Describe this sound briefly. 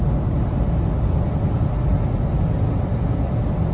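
Steady low drone of a Kenworth T680 semi truck's engine and tyres heard inside the cab while cruising at road speed.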